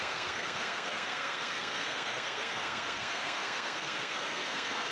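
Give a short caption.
Waterfall rushing steadily: an even, unbroken roar of falling water with no pauses or separate splashes.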